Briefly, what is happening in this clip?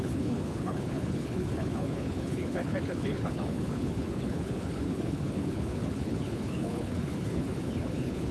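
Steady, even rushing of river water flowing over a nearby waterfall.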